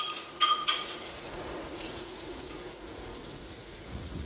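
A metal ladle clinks against a small clay pot a few times in the first second while lemongrass, garlic, chili and kaffir lime leaves stir-fry in oil, followed by a steady sizzle.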